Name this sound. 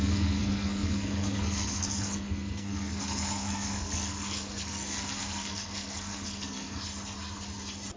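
finishing machine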